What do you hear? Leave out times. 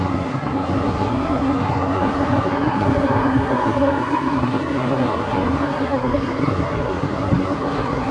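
Electric conversion-kit motor on a mountain bike whining steadily at speed over tyre and wind noise.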